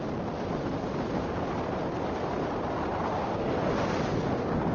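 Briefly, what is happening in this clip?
Wind rushing over the microphone of a camera carried by a moving skier, mixed with the hiss of skis sliding on groomed snow.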